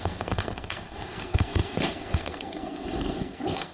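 A cardboard box being handled and opened by hand: irregular scrapes, taps and crinkles.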